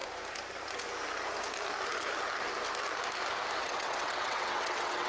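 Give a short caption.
G-scale model freight train rolling past, its metal wheels running on the track with frequent sharp clicks.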